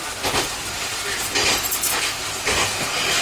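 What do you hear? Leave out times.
Nagano Electric Railway 1000 series Yukemuri express train running at speed, heard from its front observation seats.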